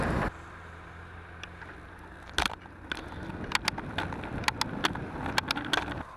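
Bicycle riding along a town road, heard through a bike-mounted camera: a low steady hum with a string of sharp, irregular clicks and rattles from about two seconds in. It opens with a second of loud rushing noise that cuts off suddenly.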